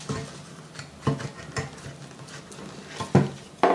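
Scattered light clicks, knocks and rustles of hands working in a small terrarium, pulling a tarantula's silk burrow tube out of the substrate. The loudest knocks come near the end.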